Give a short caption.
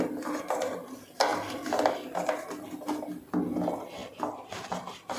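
Plastic knocking and scraping as a PVC bottle trap's coupler nut and rubber washer are worked back into place and hand-tightened.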